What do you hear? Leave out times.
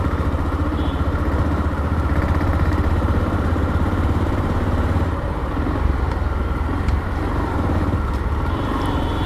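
Motorcycle engine running steadily as the bike rides slowly along a busy street, heard from the rider's seat.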